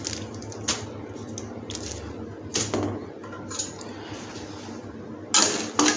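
Foil-wrapped corn cobs being set down into a bed of heated salt in a metal kadai, for salt-roasting. Soft foil crinkles and a few light knocks, with a longer rustling scrape near the end.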